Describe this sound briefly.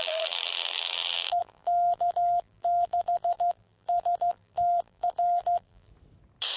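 Ham radio Morse code (CW): a single clean tone near 700 Hz keyed on and off in dots and dashes.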